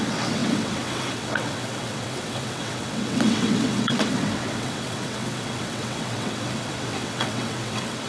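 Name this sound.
pen nib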